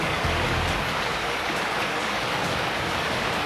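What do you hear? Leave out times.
Steady, even rushing noise like rain falling.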